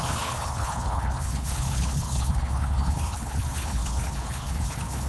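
Water showering steadily from a watering can's rose onto soil, with a steady low rumble underneath.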